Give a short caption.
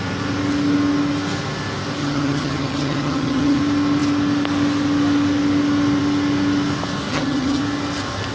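Steady mechanical hum of machinery in a factory hall.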